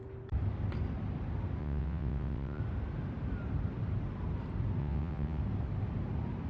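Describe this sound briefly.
A steady hum.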